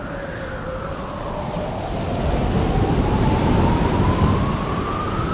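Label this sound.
motorcycle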